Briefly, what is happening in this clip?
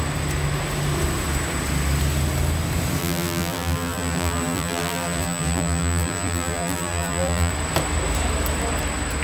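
Steady low machine rumble of bakery equipment such as the oven's burner and fans.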